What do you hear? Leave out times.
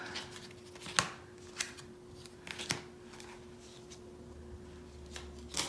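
Paper tarot cards being sorted back into order by hand: cards sliding and tapping against each other, with scattered sharp clicks and snaps.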